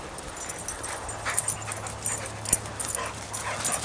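Two dogs play-fighting, making short vocal sounds that come several times in the second half, with a sharp click a little before the end.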